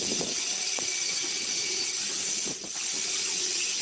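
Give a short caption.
Handheld electric rotary tool with a fine carving bit running at high speed, grinding into wood: a steady high whine over a low hum.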